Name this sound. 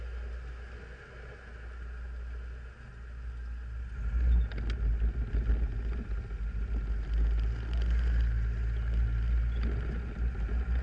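4x4 vehicle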